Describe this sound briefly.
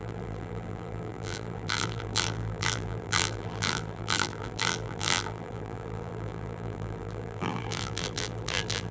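Sharp ratchet-like metal clicks from hand work on a disc brake.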